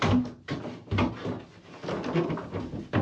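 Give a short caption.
A busy run of knocks, clunks and clatter from hands and tools working at a shower tray and its drain fittings inside a small plywood cubicle, with brief pauses between groups of knocks.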